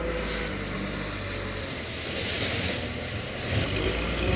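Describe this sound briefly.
Caterpillar 938G wheel loader reversing.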